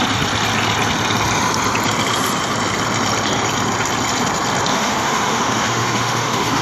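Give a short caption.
Garden pond water feature: water pouring steadily from the feature into the pond, a continuous splashing rush.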